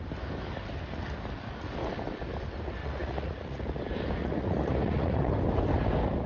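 Twin-engine jet airliner flying low overhead, its engine noise growing steadily louder and loudest near the end.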